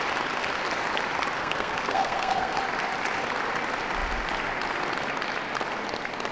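Crowd applauding, steady clapping from many hands.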